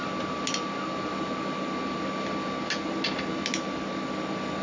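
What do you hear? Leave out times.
Ratchet wrench clicking in about eight short bursts as the water pump housing bolts on an outboard's lower unit are tightened, over a faint steady hum.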